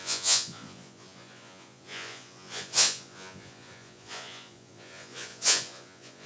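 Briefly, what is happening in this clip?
Sharp, hissing exhales from a man training on a freestanding punching dummy, one short burst with each strike.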